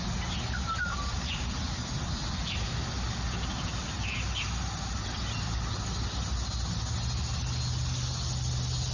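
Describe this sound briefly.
Outdoor ambience among trees.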